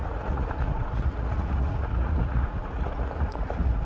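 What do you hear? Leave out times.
Wind buffeting the microphone while riding a bicycle, over steady tyre and road noise.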